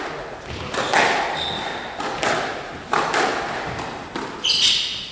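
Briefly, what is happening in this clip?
Squash rally.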